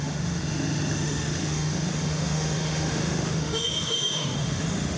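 Motor vehicle engine running steadily nearby, a constant low hum over traffic noise, with a brief high horn toot about four seconds in.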